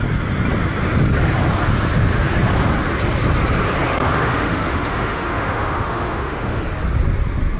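A car passing on the road, its tyre noise swelling and then fading about halfway through, over a gusty low rumble of wind on the microphone.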